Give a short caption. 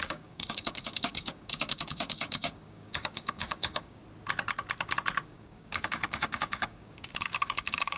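Continuous rapid typing on an Anko Mini 60% mechanical keyboard in stock form, a dense clatter of keystrokes broken by short pauses.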